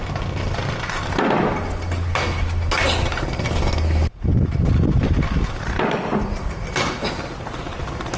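Stunt scooter wheels rolling over paving stones, with several sharp clacks as the deck and wheels hit the ground.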